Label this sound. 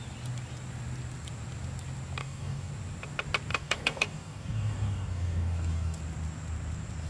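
stirring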